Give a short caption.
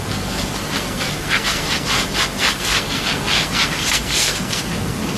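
A rag rubbed briskly over a removed Classic Mini rear radius arm to clean off old grease. It goes in quick scrubbing strokes: two short bouts early.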